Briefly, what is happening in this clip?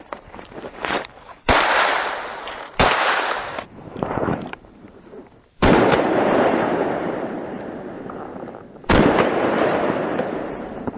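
Four shotgun shots from a Baikal MP-155 semi-automatic.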